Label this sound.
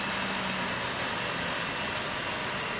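truck engine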